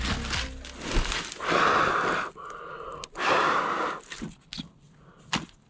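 A person taking two long, wheezy breaths, each just under a second, amid rustling and a few sharp clicks. The breathing is that of a man with a stuffy nose and a cold.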